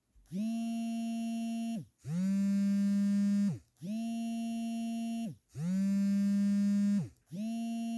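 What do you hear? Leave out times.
Vibration motors of Samsung Galaxy A53 and A73 phones buzzing for an incoming call on vibrate.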